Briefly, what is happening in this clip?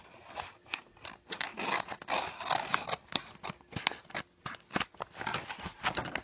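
A manila envelope being slit open along its folded edge: paper scraping and tearing in a run of short rasps and sharp clicks, with the envelope rustling as it is handled.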